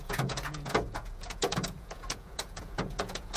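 Hail and heavy rain drumming on a car's roof and windscreen, heard from inside the cabin: a dense, irregular patter of sharp knocks, several a second, over the low hum of the moving car.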